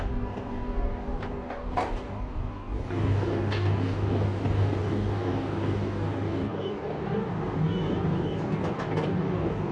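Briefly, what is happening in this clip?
Electric udon noodle-cutting machine running with a steady hum as a sheet of udon dough is fed through its rollers and cutter.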